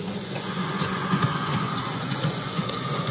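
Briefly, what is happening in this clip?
A model railway train running past: the small electric motor of a model diesel locomotive built on an Arnold steam-loco chassis whines faintly while the loco and a long rake of open wagons rumble over the track.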